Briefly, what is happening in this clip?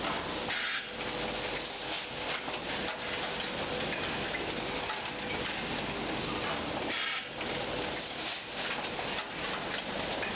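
Automatic bag-filling, palletizing and bag-sewing line running: a continuous dense clatter of machinery with a faint steady hum, dipping briefly a few times.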